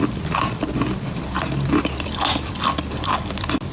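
Biting and chewing a dry, crumbly chalk-like block: a run of irregular crisp crunches.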